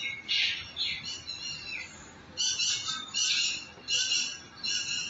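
Bird calls: a few short high chirps at first, then from about halfway a regular series of bright calls, roughly one every three quarters of a second.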